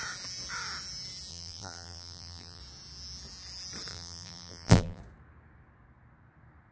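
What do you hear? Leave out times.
A crow cawing now and then.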